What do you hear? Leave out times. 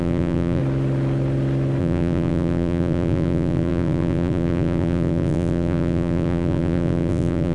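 Beechcraft Bonanza F33's six-cylinder piston engine and propeller running steadily at climb power, a constant low drone.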